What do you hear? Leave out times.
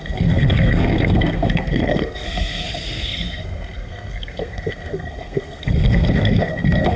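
Scuba diver breathing through a regulator underwater.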